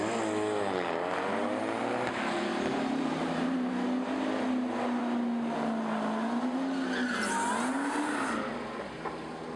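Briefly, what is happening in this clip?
A 2003 Mustang SVT Cobra's supercharged 4.6-litre V8 doing a burnout.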